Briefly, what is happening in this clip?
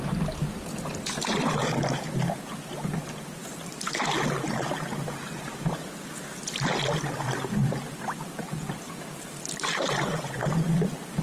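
Canoe paddle strokes on calm water.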